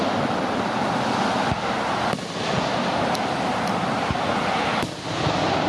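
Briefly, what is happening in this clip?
Aerial fireworks shells bursting.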